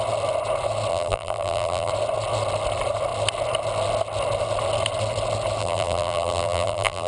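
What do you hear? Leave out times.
Steady wind and road noise on the microphone of a handlebar-mounted camera on a road bike riding along a paved road, with a few faint clicks.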